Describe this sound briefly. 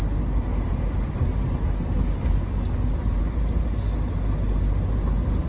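Steady low rumble of a car on the road, with a faint hum and a few scattered light ticks.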